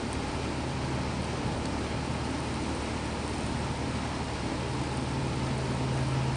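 Steady low hum with an even hiss over it; the hum grows a little louder about four and a half seconds in.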